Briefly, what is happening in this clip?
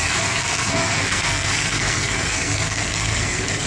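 Marinated chicken tikka leg piece frying in shallow ghee in a frying pan: a steady sizzle.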